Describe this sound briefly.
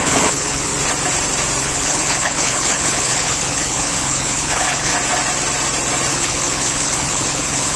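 Red BRF 3-in-1 chopper/grinder machine running under load, driven by a small single-cylinder stationary diesel engine, grinding dry chunks fed into its hopper into meal. The engine and machine noise is loud and steady.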